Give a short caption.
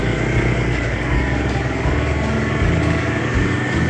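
Motorcycle engine running steadily while riding along at an even pace.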